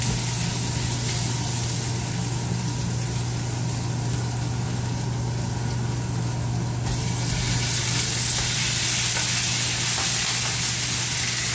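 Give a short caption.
Garlic sizzling in hot oil in a frying pan, stirred and scraped with a wooden spatula.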